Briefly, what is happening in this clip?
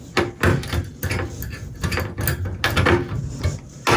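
Hand screwdriver tightening the screws of a CPU heatsink-and-fan assembly on a PC motherboard.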